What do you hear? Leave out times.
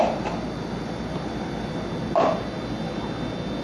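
Hollow plastic stacking cups clacking as they are set one on top of another into a tower.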